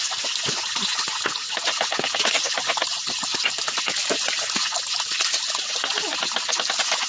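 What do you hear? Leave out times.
A long knife chopping fresh bamboo shoots and husks being stripped off by hand.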